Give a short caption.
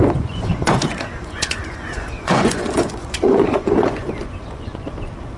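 Eggs smashing against parked cars.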